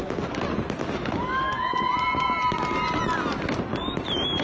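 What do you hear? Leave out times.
Fireworks going off.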